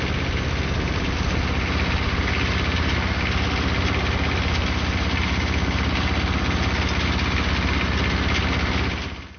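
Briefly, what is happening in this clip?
Engine of the mastic machine rig running steadily at low speed with a constant low hum, as the trailer is pulled slowly along.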